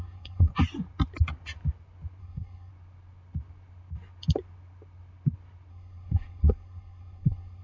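Computer keyboard keystrokes and mouse clicks: a quick run of clicks about half a second in, then single clicks every second or so, over a faint steady low electrical hum.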